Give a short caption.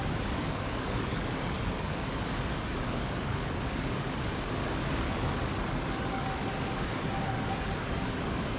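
Waterfall rushing steadily: a loud, unbroken wash of falling water with no pauses or changes.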